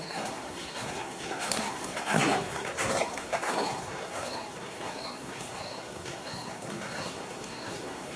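Hoofbeats of a horse moving over the arena's dirt footing, thickest about two to three and a half seconds in. A faint high chirp repeats evenly about twice a second throughout.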